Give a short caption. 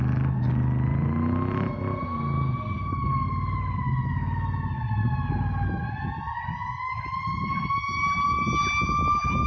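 Fire engine siren wailing as the truck responds to a call. Its pitch climbs, dips, climbs to a held high tone.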